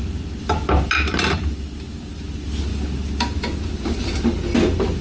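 Metal wire-mesh strainer and wooden spatula knocking and scraping as fried pork rinds are scooped out of hot lard and tipped into a pot, the loudest clatter about a second in, with a few lighter knocks later, over the sizzle of the frying fat.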